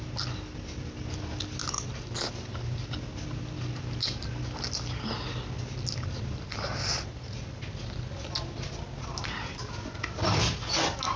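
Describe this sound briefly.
Mouth sounds of eating instant fried noodles: slurping up strands and chewing.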